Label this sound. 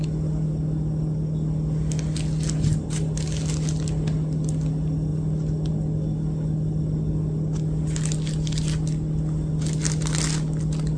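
plastic wrapping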